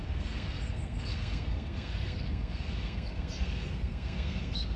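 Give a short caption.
Outdoor town ambience: a steady low rumble of wind and distant traffic.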